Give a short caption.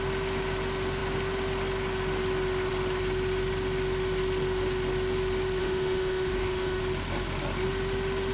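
2007 Dodge Grand Caravan's V6 engine idling rough with an intermittent misfire, which is traced to a spark plug wire arcing through a damaged boot. A strong steady whine runs over the idle, wavering briefly a few times.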